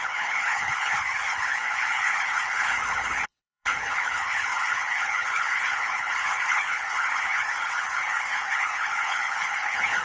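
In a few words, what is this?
geese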